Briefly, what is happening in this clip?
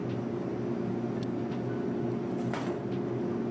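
A steady machine hum of several low tones, with scattered light clicks and taps of handling.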